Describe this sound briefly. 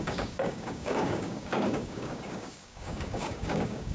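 Wooden gunwale strip being handled and fitted by hand against a fiberglass canoe hull: irregular knocks, taps and rubbing.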